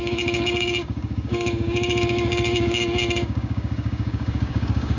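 Honda CG125's electric horn sounding twice at a steady pitch: a short blast of about a second, then a longer one of about two seconds. The bike's single-cylinder four-stroke engine idles underneath throughout, running with a dead battery.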